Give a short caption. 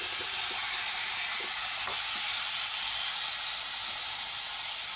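Kitchen tap running steadily into a stainless-steel sink, a loud, even hiss of water.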